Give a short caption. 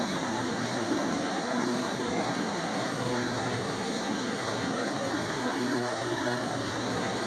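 A steady low mechanical hum over a constant noise haze, dipping briefly a couple of times.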